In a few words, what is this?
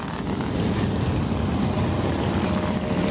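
motorcycle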